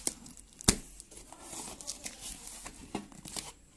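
Double-edged razor blade slicing along packing tape on a cardboard box: scratchy tearing and rustling, with a sharp tap about a second in.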